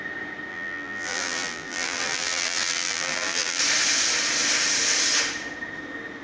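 Catheter tip processing machine letting out a loud hiss of air for about four seconds, with a brief break near its start, then cutting off sharply. A faint, steady high whine runs underneath.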